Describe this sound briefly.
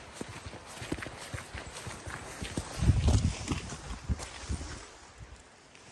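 Walking boots crunching on a gravel track.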